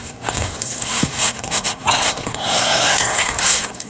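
Paper and card craft supplies being handled on a desk: a few light taps and clicks, then rustling and sliding of paper for the second half, with one sharp click about three seconds in.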